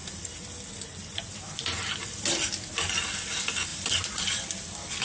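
Hot oil sizzling in a small steel kadai as a tempering of mustard seeds and dal fries, with asafoetida powder stirred in. A steel spoon scrapes and clinks against the pan several times.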